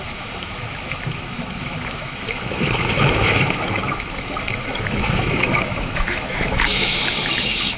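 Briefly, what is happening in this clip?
Scuba diver breathing through a regulator underwater.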